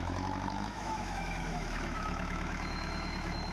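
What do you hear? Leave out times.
Mahindra Arjun tractor's diesel engine running as the tractor is driven over the field.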